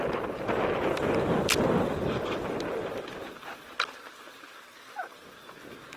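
Mountain bike riding fast on a dirt forest trail: tyre roll and rattle of the bike over the ground, with a sharp knock about one and a half seconds in and a smaller one a couple of seconds later. The noise drops away to much quieter from about three and a half seconds in.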